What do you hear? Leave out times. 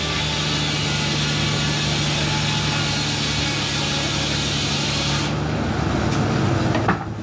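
Sawmill running with a steady low drone from its drive while a log on the carriage is fed through the saw.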